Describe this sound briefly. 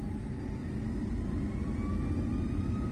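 Rolls-Royce RB211-535 turbofans of a Boeing 757-200 spooling up to takeoff thrust, heard from inside the cabin.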